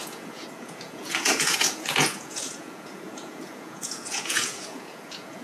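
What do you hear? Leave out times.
Kitchen knife clicking and scraping as it cuts along a fish's bones on a wooden cutting board, in irregular sharp ticks.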